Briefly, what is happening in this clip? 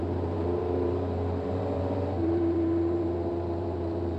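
Excavator's diesel engine running steadily, heard from inside the operator's cab.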